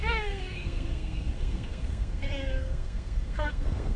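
Tabby cat meowing three times: a long drawn-out meow that falls in pitch, a shorter one about two and a half seconds in, and a brief one near the end.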